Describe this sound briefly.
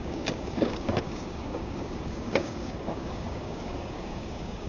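Steady rushing cabin air-conditioning noise inside a parked Boeing 777-300ER during boarding.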